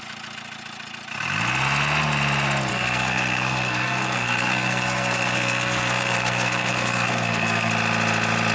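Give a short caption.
GAZ-69 off-roader's four-cylinder petrol engine working on a steep grassy slope, its revs rising and falling.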